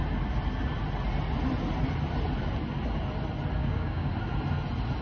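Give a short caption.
Tohoku Shinkansen train running at speed, heard from inside the passenger cabin.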